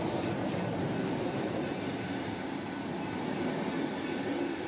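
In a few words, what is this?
steam train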